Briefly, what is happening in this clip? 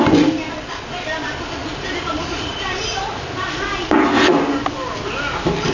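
Handling noise.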